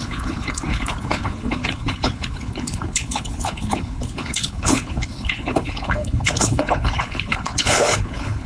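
Close-miked eating of thick, chewy noodles in spicy red sauce: wet slurping, chewing and sticky mouth sounds in irregular bursts, over a steady low rumble.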